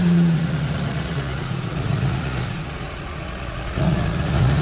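Lifted Duramax diesel pickup's engine running at low speed while it pulls a travel trailer through a tight turn; the engine note eases off about one and a half seconds in and picks up again about four seconds in.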